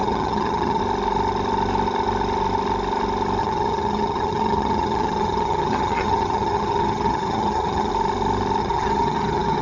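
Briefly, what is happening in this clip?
Spray gun running with a steady hum, switched on and off in four spells.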